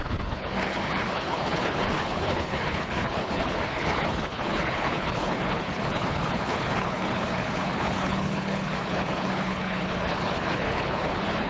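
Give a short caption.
Steady rumble of heavy vehicle traffic: a semi-truck hauling a shipping container drives past.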